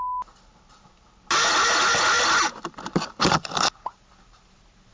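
A censor bleep, one steady beep of about half a second, covers a swear word; about one and a half seconds in comes a loud hiss lasting just over a second, followed by a few knocks and clicks.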